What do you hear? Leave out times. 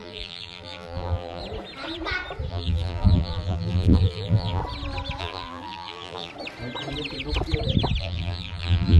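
A brood of chicks peeping without pause in quick, high, falling chirps, with a hen clucking lower beneath them.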